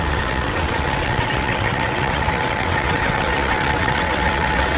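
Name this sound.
truck engine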